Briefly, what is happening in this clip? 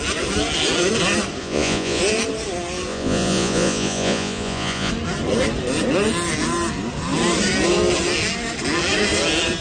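Small two-stroke motocross bike engines, a KTM 85 among them, revving up and down again and again, their pitch rising and falling with each burst of throttle.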